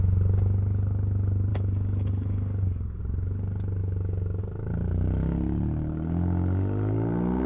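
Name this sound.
car engine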